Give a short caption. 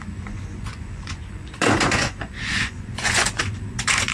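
Plastic food packaging crinkling and rustling as it is handled and emptied, with a steady scatter of irregular small clicks and a couple of louder knocks.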